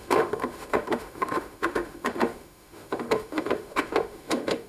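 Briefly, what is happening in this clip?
Hand-turned quarter-inch nut driver driving screws into a refrigerator ice dispenser auger motor's plastic mount: a run of small clicks and scrapes, coming in clusters with short pauses between.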